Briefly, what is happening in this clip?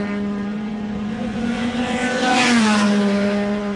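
Race car engines running hard as sedans pass close by on a circuit.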